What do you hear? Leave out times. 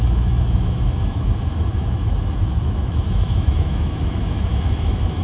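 Road traffic passing on a city street.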